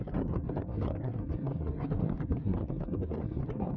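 Water rushing steadily and loudly down the spillway of the Nagarjuna Sagar dam through its open crest gates, a dense low-heavy rush, with wind buffeting the microphone.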